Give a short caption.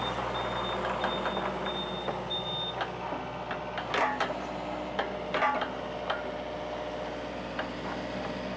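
Yanmar mini excavator's diesel engine idling.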